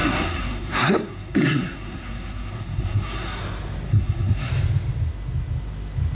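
A man coughing: two loud, harsh coughs about half a second apart, followed by quieter low throaty coughing and clearing of the throat.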